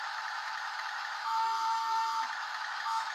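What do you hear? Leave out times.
Toy RC Tiger tank's built-in sound unit playing a steady, thin engine-running effect through its tiny speaker, with no bass.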